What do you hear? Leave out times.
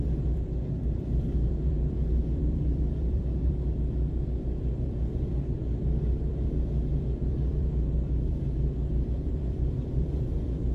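Heavy truck's diesel engine running with a steady low drone as the lorry moves slowly along a narrow access road.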